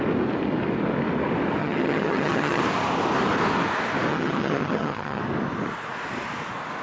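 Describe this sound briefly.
Bombardier CRJ700's twin General Electric CF34-8C turbofans at takeoff power as the jet rolls down the runway.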